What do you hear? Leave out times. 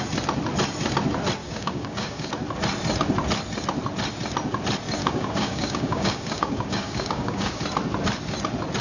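Paper cup forming machine running, its rotary turret of cup moulds indexing with a rapid, even clacking rhythm over a steady mechanical din.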